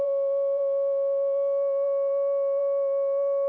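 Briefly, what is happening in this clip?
CT Sounds Pro Audio 8-inch midrange speakers playing a loud, steady sine tone of about 555 Hz, tuned to the crystal wine glass's resonant frequency to try to shatter it. The tone is held so long that it cooks the speakers, and the glass does not break.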